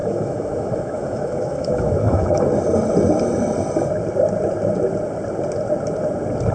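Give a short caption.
Scuba diver's regulator breathing underwater.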